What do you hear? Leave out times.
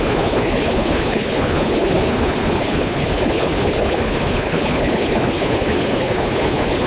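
Mountain headwater stream rushing steadily, still running high after heavy rain.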